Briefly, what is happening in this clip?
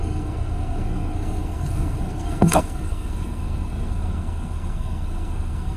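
Car engine idling, a steady low rumble heard from inside the cabin.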